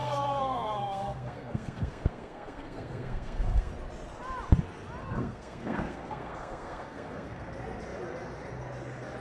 The College of New Jersey, Pennington Road, Ewing Township, NJ, USA - Eickhoff Dining Hall
During the time of recording, the Eickhoff dining hall was packed full of student eating dinner.